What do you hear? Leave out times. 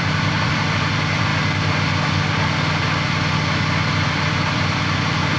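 Mercedes-AMG GT3's naturally aspirated V8, heard onboard, running steadily at idle with no revving.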